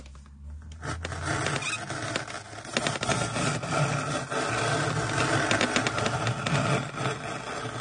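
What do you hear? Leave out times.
Excess leather being cut away around the edge of a newly glued leather shoe sole: long rough scraping cuts through the thick leather.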